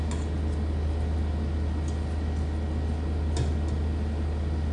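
A steady low hum with a few faint, short clicks.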